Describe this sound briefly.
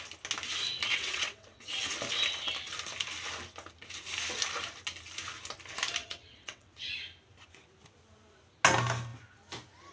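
Irregular clinks and scrapes of raw vegetables and a plastic bowl against an aluminium karai as ingredients are tipped in and moved about in the pan.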